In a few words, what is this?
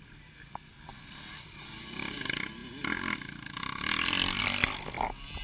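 motorcycle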